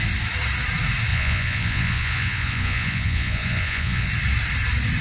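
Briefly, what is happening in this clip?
Handheld plasma cutter cutting through 20 mm mild steel plate: the arc and air jet make a loud, steady hiss over a low hum.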